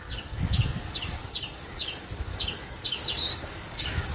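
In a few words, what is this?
squirrel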